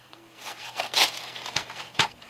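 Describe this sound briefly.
Irregular crunching and rustling of dry leaf litter and twigs on a forest floor as someone moves about, with a few sharp clicks.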